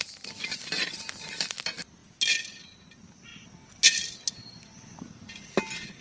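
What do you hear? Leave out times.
Flat metal spatula scraping and clinking against a black iron karahi as whole spices are dry-roasted and stirred, the seeds rattling on the iron.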